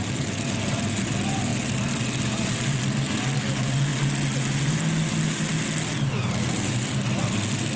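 Modified pulling tractor's engines idling steadily at the start line, a low even drone, with a faint falling whistle about six seconds in.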